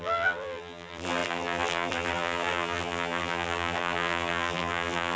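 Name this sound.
water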